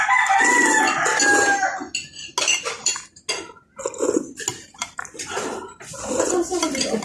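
A rooster crows once near the start, a held call of about two seconds. Then spoon and fork click against a ceramic bowl during eating.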